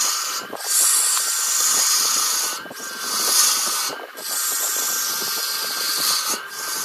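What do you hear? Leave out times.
A turning tool cutting into wood spinning on a wood lathe.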